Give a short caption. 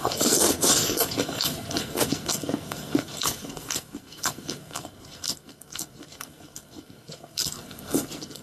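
Close-miked eating: a person chewing with lips smacking, crunching bites and many sharp, wet mouth clicks.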